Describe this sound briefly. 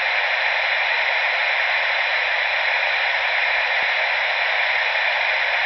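Steady hiss of analogue television static ("snow"), even and unchanging.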